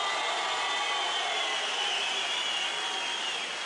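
A large crowd applauding and cheering, easing off near the end.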